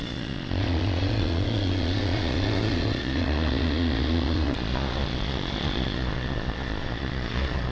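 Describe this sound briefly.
Motorcycle engine heard from the rider's own bike, its pitch rising with acceleration and dropping back at each gear change, several times over.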